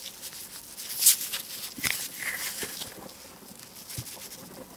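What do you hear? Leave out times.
Thin plastic gloves crinkling as hands press and shape soft glutinous rice dough, with scattered small clicks and rustles.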